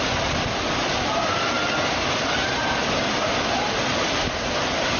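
Waterfall plunging into a rock pool: a steady, loud rush of falling water.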